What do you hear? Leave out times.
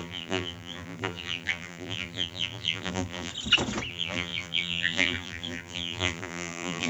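Goslings peeping quietly with many short, high calls while they peck and tug at a bunch of fresh dill, with frequent small clicks and rustles from their bills working the stems.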